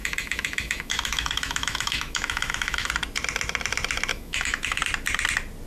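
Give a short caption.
Typing on a GHS.RAR mechanical keyboard with lubed, broken-in Cherry Hyperglide MX Black linear switches, GMK keycaps and a full aluminium plate. Rapid keystrokes come in bursts with short pauses between them.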